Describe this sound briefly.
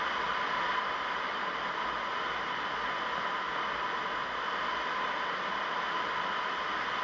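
Steady rush of airflow around the cockpit of a Zugvogel 3a sailplane in gliding flight, with a steady whistling tone running through it and no engine.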